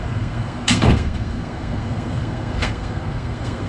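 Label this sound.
door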